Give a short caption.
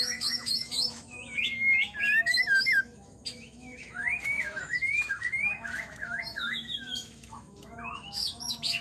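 White-rumped shama singing: a fast, varied run of whistled notes that slide up and down, broken by sharp clicking notes, with a few brief pauses.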